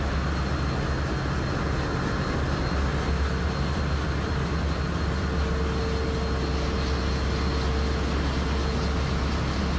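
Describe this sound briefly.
Loud, steady drone of a bulk carrier's engine-room machinery: a deep hum under a wash of mechanical noise, with a higher steady whine that comes and goes.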